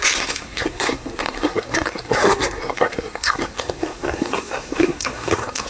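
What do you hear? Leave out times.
Close-miked chewing and crunching of a ranch-dipped BLT sandwich on toasted bread, with irregular crisp crunches and wet mouth sounds.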